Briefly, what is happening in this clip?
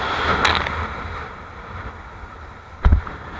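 Strong wind buffeting a kitesurfer's camera microphone, over the rush of a board planing across choppy water.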